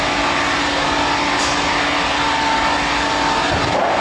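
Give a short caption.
Circular-saw sawmill line running: a steady machine noise with a constant hum.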